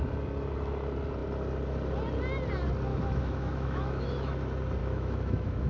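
Motorcycle engine running steadily at an even speed.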